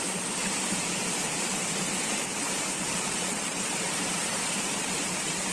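Shallow stream water rushing and splashing steadily over rocks.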